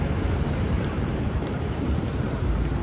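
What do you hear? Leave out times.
City street traffic: steady road noise from passing cars and a coach.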